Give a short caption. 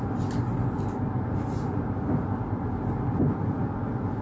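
Steady hum of a room air conditioner.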